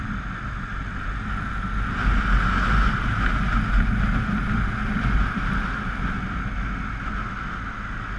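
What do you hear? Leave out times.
Honda Africa Twin XRV750's V-twin engine running under way on a climbing, winding road, with wind rushing over the microphone.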